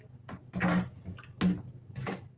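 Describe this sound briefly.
Metal spoon stirring raw chicken livers in marinade in a plastic bowl: irregular clicks and scrapes of the spoon against the bowl, with wet mixing noise.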